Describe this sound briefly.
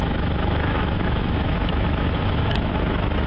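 Loud, steady roar of a display aircraft's jet engines overhead.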